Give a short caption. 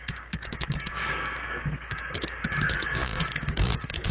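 Typing on a computer keyboard.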